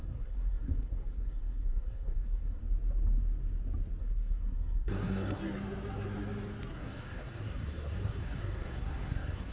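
Deep, steady road rumble inside a moving car's cabin. About four and a half seconds in it cuts abruptly to street noise with a steady engine hum.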